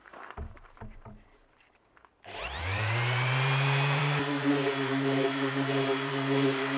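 Makita random orbital sander switched on about a third of the way in, its motor spinning up with a rising whine and then running steadily as it sands a painted panel; its tone shifts near the end. A few soft knocks come before it starts.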